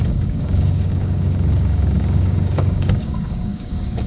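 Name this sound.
outboard motor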